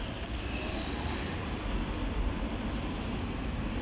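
Steady outdoor background noise dominated by a low rumble, with no distinct events.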